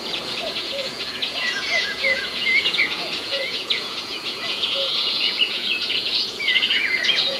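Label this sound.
birds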